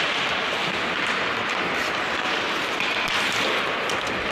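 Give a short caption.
Ice hockey play on a rink: a steady scraping hiss of skates on the ice, with scattered sharp clacks of sticks and puck.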